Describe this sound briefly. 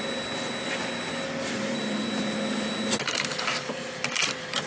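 Intermittent clicks and clatter of small objects, such as plastic containers, bottles and toiletries, being picked up and set down on a wooden desk, in short clusters.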